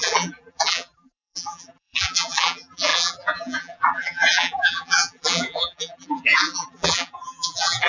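A sheet of bond paper being folded and creased by hand: short, irregular crinkles and rustles, about a dozen of them.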